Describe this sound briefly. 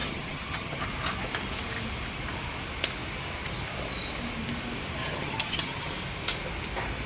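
Handling sounds of hands tucking and pressing wet cloth into the gap between a steel pot and a wooden steamer.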